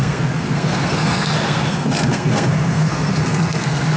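Car engine and road noise heard inside the cabin while driving: a steady low drone, with a few light clicks about two seconds in.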